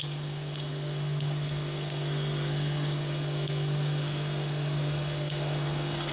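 A steady low machine hum with a few short clicks, the loudest just before the end.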